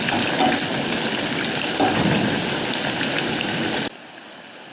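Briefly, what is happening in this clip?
Potato balls deep-frying in hot oil: a loud, dense sizzle with small pops.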